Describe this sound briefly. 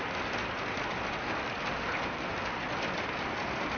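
Steady rain pattering on a skylight, a dense, even patter of drops that does not let up.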